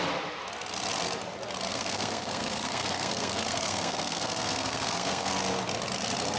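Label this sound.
truck engine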